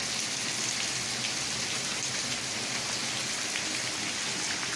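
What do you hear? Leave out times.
Heavy rain falling steadily on a flooded concrete yard, a dense even hiss with scattered sharp ticks of individual drops.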